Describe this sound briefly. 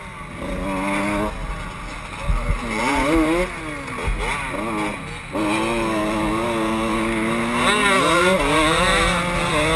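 Kawasaki KX125 two-stroke single-cylinder motocross engine revving up and down as the bike is ridden around the track, heard close from the rider's helmet camera.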